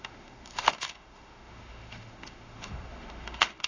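Sharp clicks of LEGO plastic parts as the saw-blade trap is worked by hand: a cluster of clicks about a second in and another near the end.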